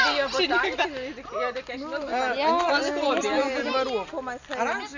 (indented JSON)
{
  "title": "Heessener Wald, Hamm, Germany - forest inter cultural",
  "date": "2022-07-19 15:35:00",
  "description": "Audio documentation of an excursion to the forest with Ukrainian women and children",
  "latitude": "51.71",
  "longitude": "7.84",
  "altitude": "82",
  "timezone": "Europe/Berlin"
}